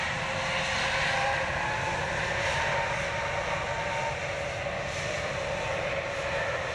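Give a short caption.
Jet airliner engines running loud, with several whining tones that slowly shift in pitch over a steady rush.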